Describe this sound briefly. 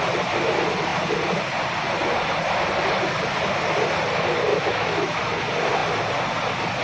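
Steady, even din of a running corn flakes production line: machinery noise with flakes pouring down a metal chute onto a conveyor.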